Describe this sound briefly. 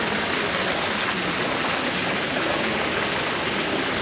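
Steady rush of running water, an even unbroken hiss that holds the same level throughout.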